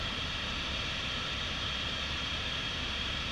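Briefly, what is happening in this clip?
Airbus AS350 (H125) helicopter's single turbine engine and main rotor running steadily in flight, heard from inside the cabin: a steady high whine over a constant low drone.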